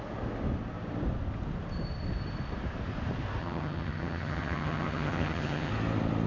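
Road traffic noise along a road, a steady rush of passing vehicles, with a low engine hum growing stronger near the end.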